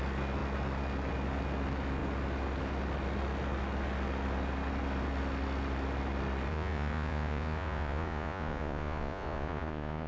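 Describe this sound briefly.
Paramotor engine and propeller running steadily at cruise, with a rushing noise over the engine note.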